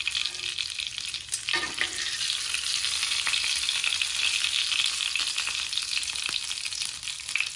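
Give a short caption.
Oil sizzling and crackling on a thick flat tawa around chicken drumsticks frying in spices.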